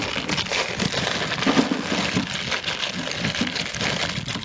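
Clear plastic bag crinkling and rustling as it is torn open by hand, with light metallic clinks of small parts inside.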